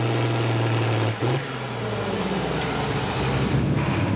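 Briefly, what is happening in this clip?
International Harvester farm tractor engine under heavy load pulling a weight-transfer sled.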